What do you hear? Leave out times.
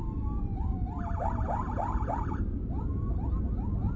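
Emergency-vehicle sirens of a police escort convoy and an ambulance sounding together.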